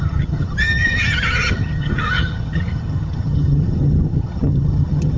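A horse whinnying: a wavering, high call about a second long starting about half a second in, followed by a shorter call.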